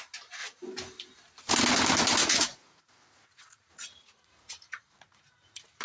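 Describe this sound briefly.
Saharanpuri pigeons cooing.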